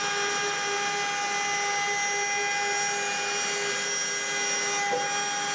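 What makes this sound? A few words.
CNC router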